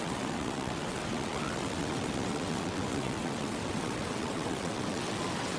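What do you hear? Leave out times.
Ocean surf.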